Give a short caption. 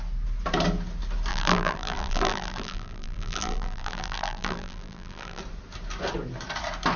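Irregular clinks and knocks of hard objects being handled, some sharp and ringing, over a steady low hum.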